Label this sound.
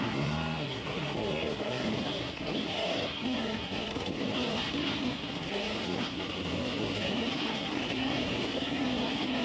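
dirt bike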